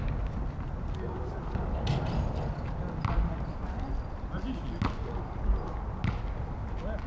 Poznan, Sobieskiego housing estate - late evening horse game
a bunch of teenagers playing horse at the nearby basketball court. talking about the score and cursing heavily. the sound of basketball bouncing off the tarmac reverberates off the huge apartment buildings and around the estate.